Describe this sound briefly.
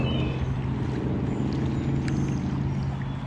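Shallow creek water running and gurgling steadily.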